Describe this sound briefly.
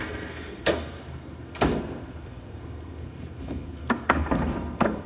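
Handling noises of a baker working at a deck oven: a couple of short scraping rushes.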